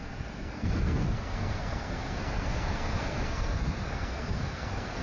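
Rough lake waves breaking and washing onto a pebble beach in high wind, with wind buffeting the microphone as a low rumble. The surf gets louder about half a second in and stays so.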